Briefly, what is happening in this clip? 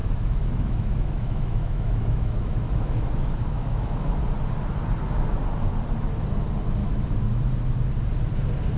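Car engine running with a steady low rumble, heard from inside the car's cabin while it waits or creeps forward in a drive-thru lane.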